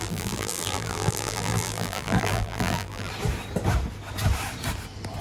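Irregular soft knocks and rustling as a man moves on his knees across the carpeted van floor and handles the seat cushions, the loudest knock about half a second in.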